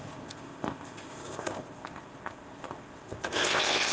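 Tarot deck being shuffled by hand: light taps and handling of the cards, then a fast, dense flutter of cards for about a second near the end. An easy, soft shuffle.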